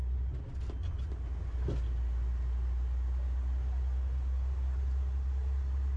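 Steady low rumble of a tourist road train riding along, heard from inside its open-sided carriage, with a few short knocks in the first two seconds.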